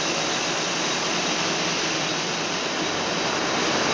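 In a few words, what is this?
textile machinery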